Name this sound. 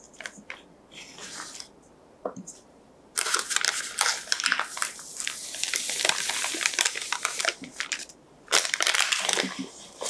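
baking paper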